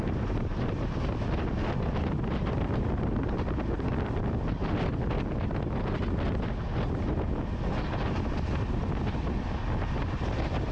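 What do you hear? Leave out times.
Steady wind rush buffeting the microphone on a moving express train, over the even rumble of the coach running along the track.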